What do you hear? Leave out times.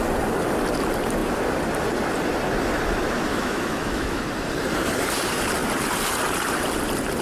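Sea water washing and lapping, with wind buffeting the microphone.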